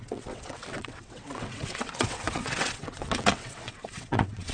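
A car door is unlatched and opened, then clicks, knocks and rustling follow as someone climbs out of the vehicle.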